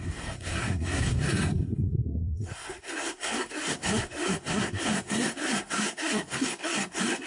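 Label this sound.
hand saw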